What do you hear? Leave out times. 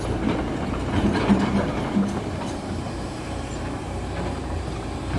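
SANY SY215C crawler excavator's diesel engine running steadily as the machine crawls down a gravel stockpile, its steel tracks clanking now and then.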